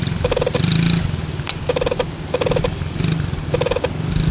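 Small child's dirt bike engine running with a low putter, with short bursts of a higher rattling sound recurring every second or so. A single sharp click about one and a half seconds in.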